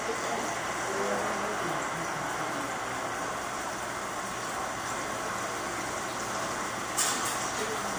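Steady room noise with faint, indistinct voices of people talking in the background, and a brief sharp click near the end.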